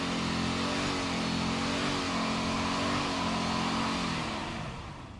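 Chevrolet Silverado pickup's V8 engine held at high revs under steady throttle. It fades away near the end, then cuts off abruptly to another loud stretch of engine.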